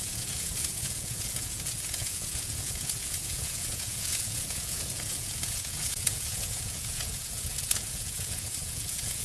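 Log fire crackling with a steady hiss and a few sharp pops.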